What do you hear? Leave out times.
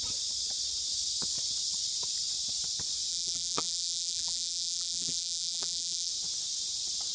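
Steady, high-pitched drone of a cicada chorus in the trees, with scattered footsteps on stone paving.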